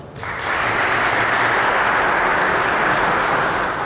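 Audience applauding in a large hall, starting about half a second in and easing off near the end.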